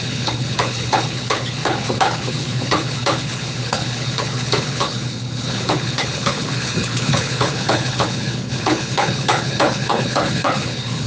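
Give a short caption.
Mitred hardwood frame boards being handled and fitted together: irregular light knocks, taps and scrapes of wood on wood, over a steady low hum.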